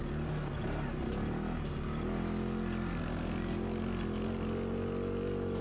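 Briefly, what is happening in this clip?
CFMoto 500 off-road vehicle engine running under throttle.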